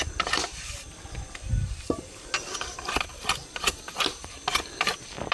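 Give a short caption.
Machete blade chopping and scraping along a wooden pole, stripping off its bark.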